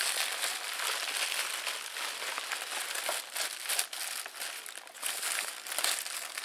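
White plastic mailing bag crinkling and rustling as a hand rummages inside it to draw items out, a dense crackle with many sharp crinkles.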